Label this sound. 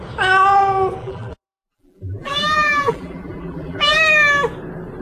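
cat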